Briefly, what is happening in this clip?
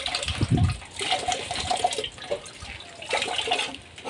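Water running from a plastic water tank's tap and splashing over a woven basket being rinsed, with water falling into a bucket below.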